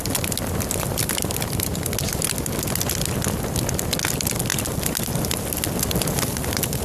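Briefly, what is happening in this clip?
Wood fire crackling in a fireplace: a steady low rumble of burning with irregular sharp pops and snaps.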